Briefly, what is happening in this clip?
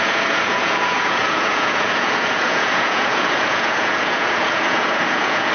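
HO scale model trains running on sectional track, a steady rolling rush of small wheels on rail.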